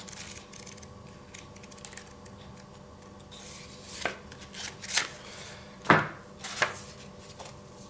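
Paper instruction booklets being leafed through and handled, with page-flipping rustles and light taps of paper on cardboard. A few louder rustles and knocks come in the second half, the loudest about two-thirds of the way in.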